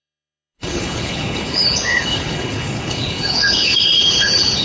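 Forest ambience: a steady hiss of background noise with birds chirping and trilling over it, starting about a second in. The bird calls grow busier and louder a little past the middle.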